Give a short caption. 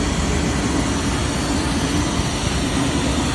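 Steady machinery noise of a running earphone and data cable extrusion line: an even hiss with a low hum.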